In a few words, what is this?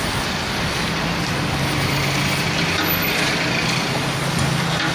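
vehicle engine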